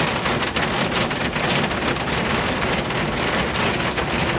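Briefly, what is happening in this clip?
Heavy rain drumming on an acrylic awning and splashing on a wet street: a dense, steady patter of countless drop hits.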